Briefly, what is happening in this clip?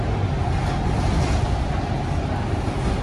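Scania K230UB bus's five-cylinder diesel engine and drivetrain running, heard from inside the passenger cabin.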